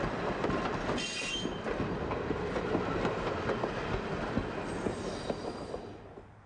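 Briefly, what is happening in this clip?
Steel-wheeled railroad passenger coaches rolling past close by, their wheels clicking over rail joints.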